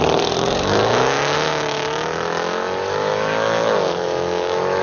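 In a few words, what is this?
car exhaust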